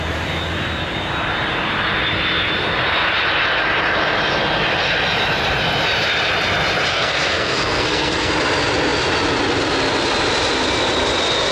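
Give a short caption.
Airbus A300-600F freighter's two General Electric CF6-80C2 turbofan engines on landing approach.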